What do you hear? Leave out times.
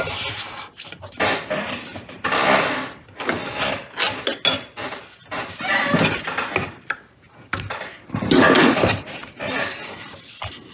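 Hand-cranked Chinese leather shoe patcher sewing leather: the needle and shuttle mechanism runs in irregular spurts of scraping, rubbing noise with brief breaks between them.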